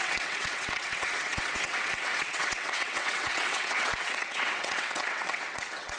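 Audience applauding steadily, a dense patter of many hands clapping that tapers off near the end.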